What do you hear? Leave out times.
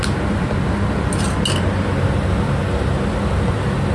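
Steady low hum of kitchen room noise.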